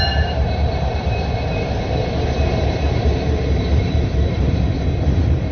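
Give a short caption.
Norfolk Southern diesel freight locomotive approaching and passing close by, its engine rumble growing louder as it nears.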